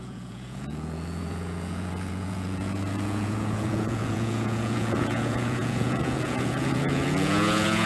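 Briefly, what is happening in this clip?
Gyroplane engine and propeller running.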